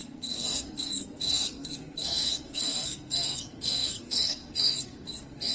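A small rodent cornered by a cat squeaking over and over, short shrill distress squeaks about three a second, some bending down in pitch.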